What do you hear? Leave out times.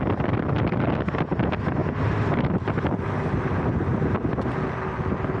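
Road and traffic noise as a vehicle pulls away from a stopped queue and picks up speed.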